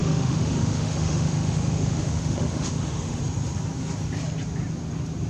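A steady low engine drone running without a break, like a motor vehicle running nearby, with a few faint clicks about halfway through.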